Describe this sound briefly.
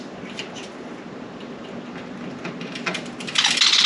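Budgies moving about on window blinds: scattered light clicks and taps.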